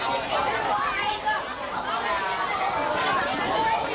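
Several voices talking and calling out at once: spectators and players at a youth football match.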